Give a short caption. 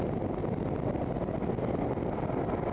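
Steady rushing noise of wind on the microphone mixed with tyre rumble on tarmac as a handcycle rolls along a road, deep and even with no distinct events.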